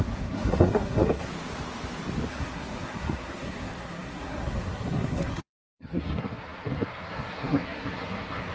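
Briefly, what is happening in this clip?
Wind buffeting the microphone over surf washing in on the beach.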